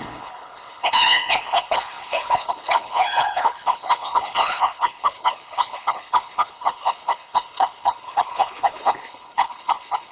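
A chicken gives a loud squawk about a second in, then a long run of quick, repeated clucks, about three a second, that slowly fade: alarm calling at a hawk. It is heard through a security camera's outdoor microphone.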